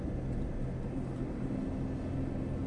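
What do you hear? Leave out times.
Car engine and tyre noise heard from inside the cabin while driving up a mountain road, a steady low drone.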